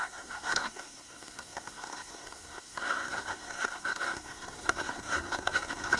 road marker made of rod and some cellophane bag...recorded with contact microphone